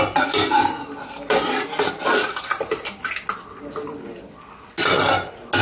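A metal slotted ladle scrapes and clinks against the inside of a pressure cooker as boiled vegetables are scooped out, with some liquid splashing. The sounds are irregular, with a brief pause about four and a half seconds in and louder scraping near the end.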